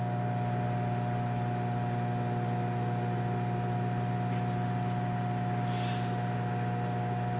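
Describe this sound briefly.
Frigidaire FFCM1134LS countertop microwave running on a cooking cycle: a steady, even hum with a constant tone over it. A few faint ticks and two brief hisses come through.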